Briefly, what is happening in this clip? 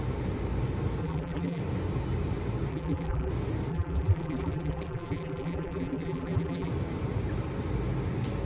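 Steady low background hum and noise, with a few faint clicks scattered through it.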